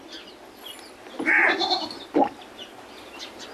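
Beetal goat giving a short, harsh call about one and a half seconds in, followed by a brief second sound.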